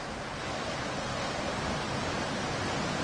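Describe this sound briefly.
Ocean surf breaking and washing up a sandy beach.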